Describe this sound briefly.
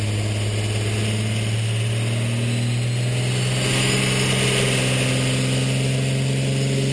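A first-generation Cummins 12-valve inline-six turbo diesel with a P-pump, heard from inside the cab as it runs under full load on a chassis dyno, its pitch climbing slowly as the revs build.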